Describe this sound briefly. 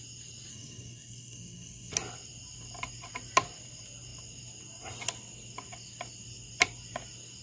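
Several sharp, separate clicks of a screwdriver working the brass terminal screws of a remote-control switch box as the wires are tightened, over a faint steady high-pitched background chirr.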